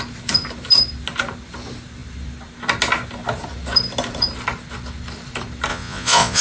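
Small metal clicks, ticks and scrapes of a screwdriver working the screw terminals on a switching power supply's terminal block as the mains wires are loosened and taken off. The loudest clicks come about six seconds in.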